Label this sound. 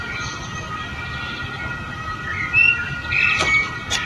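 bird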